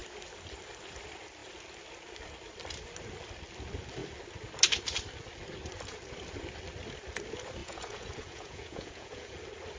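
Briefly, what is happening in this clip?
Bicycle ride noise: wind buffeting the microphone over a steady rolling rumble from the bike on a paved path, with a few sharp clicks along the way.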